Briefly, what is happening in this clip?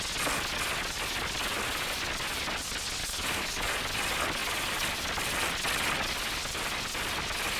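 Loud, continuous, harshly distorted crackling noise from an audio-effects edit, in which the original soundtrack is overdriven beyond recognition.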